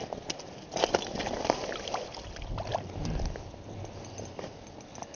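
Irregular knocks, taps and scuffs of movement and handling on snow-covered ice, with a low rumble about two and a half seconds in.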